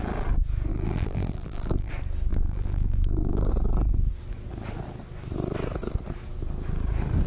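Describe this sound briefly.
A domestic cat purring continuously, a low rumble that swells and fades in slow cycles.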